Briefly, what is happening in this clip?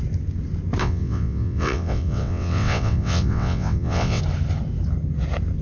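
Gear being handled in an SUV's cargo area: light rustling and clicks.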